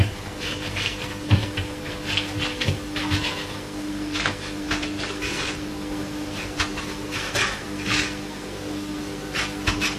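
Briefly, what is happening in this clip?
Scattered soft taps and rustles as a pandesal dough ball is rolled in fine bread crumbs on a plate and crumbs are sprinkled over it, with a few sharper taps. A steady low hum runs underneath.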